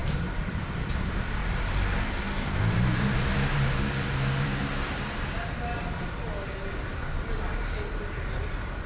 XinXing Park, Taipei City - Night in the park
Night in the park, Children, Traffic Sound, sit behind the small temple
Please turn up the volume a little
Binaural recordings, Sony PCM D100 + Soundman OKM II